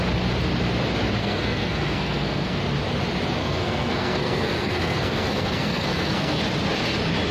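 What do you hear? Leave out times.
Steady street traffic noise.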